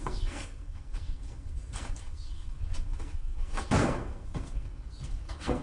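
Knocks and thumps of produce boxes being set down and shifted about on a produce trailer, several scattered hits with the loudest about four seconds in, over a steady low rumble.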